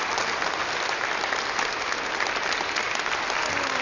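Audience applauding steadily with many hands clapping at the end of a string quartet performance.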